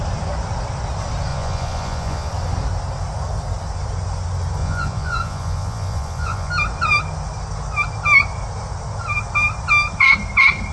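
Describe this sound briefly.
A homemade kee-kee pot call, a friction turkey call worked with a striker, is run in high whistled kee-kee notes broken by short yelps.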